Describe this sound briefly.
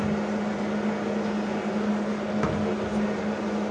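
Welding machine running, a steady hum with a few faint ticks.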